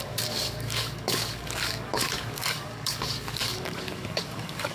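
A wooden spoon stirring sesbania flowers and salt in a stainless steel bowl, knocking and scraping against the metal in irregular clicks.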